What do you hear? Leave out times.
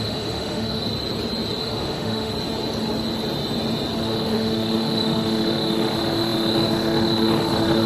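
PP strap extrusion line running.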